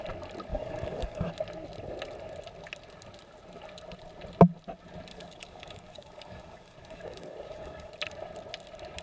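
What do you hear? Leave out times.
Underwater sound as picked up by a submerged camera: a steady muffled rush of water.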